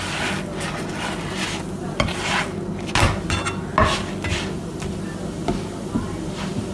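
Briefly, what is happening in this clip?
A black slotted spatula scraping under a naan in a nonstick frying pan and flipping it.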